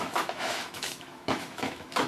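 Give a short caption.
Cardboard box and plastic packaging being handled during unboxing.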